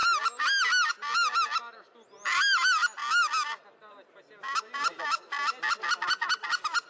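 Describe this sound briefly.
Hand-blown goose call with an adjustable reed, played in the cupped hands to imitate goose honking. Runs of honks that rise and fall in pitch, broken by two short pauses.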